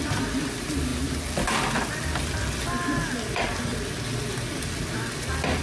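Sliced zucchini, onion and chicken frying in a hot nonstick pan, a steady sizzle as they are stirred with a plastic spatula. Three sharp clicks, about two seconds apart, stand out above the sizzle.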